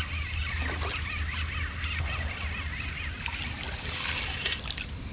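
Spinning reel being cranked to bring in a hooked bass, with scattered clicks and splashes at the water's surface over a steady low wind rumble on the microphone.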